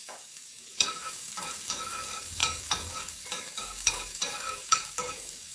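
Chopped onion and garlic sizzling in a tablespoon of hot oil in a non-stick skillet. From about a second in, a utensil clicks and scrapes against the pan as it is stirred, several sharp clicks over the steady sizzle.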